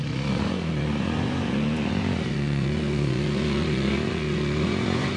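Dirt bike engine running under load on a forest hill climb, its pitch rising and falling unevenly with the throttle, with a dip in revs near the end.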